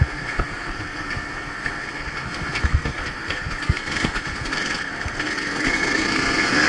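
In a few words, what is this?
motorcycle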